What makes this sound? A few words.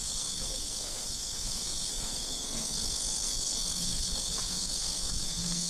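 insects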